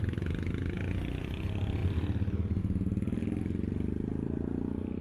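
A motorcycle engine running close by on the road as it passes. Its pitch rises around the middle, then the sound fades near the end.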